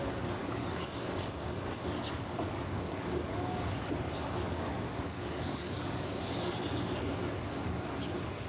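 Steady outdoor background hiss with a faint, even high-pitched ticking about three or four times a second, typical of an insect calling, and scattered faint clicks. A single faint short call rises and falls about three and a half seconds in.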